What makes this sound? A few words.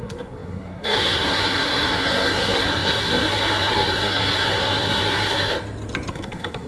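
coffee grinder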